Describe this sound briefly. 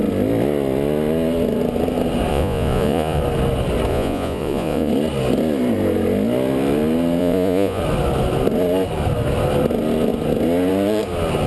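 Dirt bike engine revving up and down over and over, its pitch repeatedly rising and falling as the throttle is worked and the gears change.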